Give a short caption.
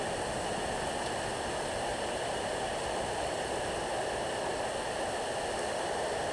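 Loud, steady roar of microburst wind driving heavy rain.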